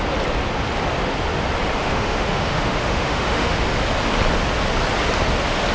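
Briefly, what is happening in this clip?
Steady rushing of shallow river water around a person lying face-down in it.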